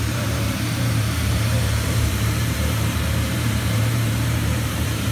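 Electric air blower keeping an inflatable bouncy castle inflated, running steadily with a constant low hum and rushing air.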